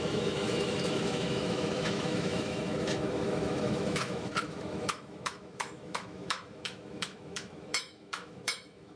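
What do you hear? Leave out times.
A gas forge's burner roars steadily.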